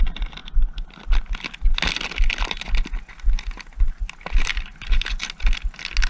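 Plastic soft-bait bag crinkling and crackling as hands open it and rummage inside. A soft low thud comes about twice a second underneath.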